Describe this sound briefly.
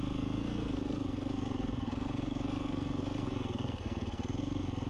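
Husqvarna FE350 four-stroke single-cylinder dirt bike engine running under way.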